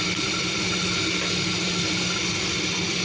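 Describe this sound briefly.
Potato curry gravy simmering in a pot on a low gas flame: a steady bubbling hiss.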